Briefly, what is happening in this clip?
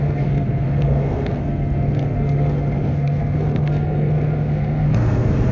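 Arctic Cat four-stroke snowmobile engine running steadily at travelling speed, with a constant rush of track and wind noise. The sound jumps abruptly a few times where the footage cuts.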